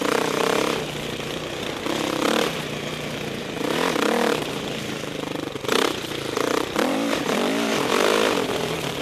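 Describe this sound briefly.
Dirt bike engine heard close up from a helmet-mounted camera, revving up and falling back over and over as the throttle is opened and closed along a rough trail.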